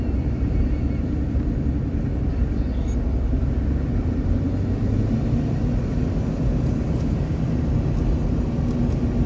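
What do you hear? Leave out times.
Steady road and engine noise heard from inside a car's cabin cruising at highway speed, about 54 mph.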